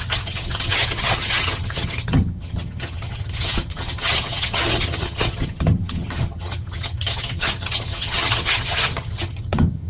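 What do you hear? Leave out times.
Foil wrappers of Panini Phoenix football card packs crinkling and tearing in the hands as the packs are ripped open, with a few soft thumps.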